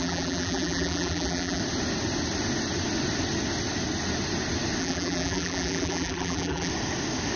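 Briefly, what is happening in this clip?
Waterfall pouring in full white-water flow: a steady, loud rush of falling water.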